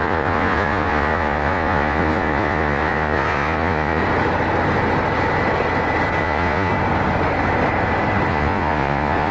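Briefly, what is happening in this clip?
Class 58 diesel locomotive's Ruston V12 engine running loudly under power as it pulls away with a coal train.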